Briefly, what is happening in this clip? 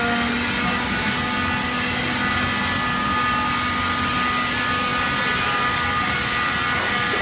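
Steady workshop machinery noise.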